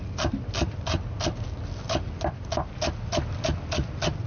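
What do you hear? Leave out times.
Cleaver chopping green onions on a thick round wooden chopping board.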